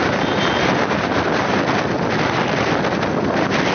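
Steady wind noise buffeting the microphone on a moving motorbike, with the bike and road noise running beneath it.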